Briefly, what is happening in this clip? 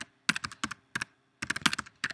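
Typing on a computer keyboard.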